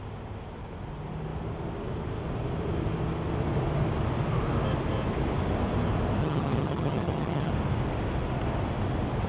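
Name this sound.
traffic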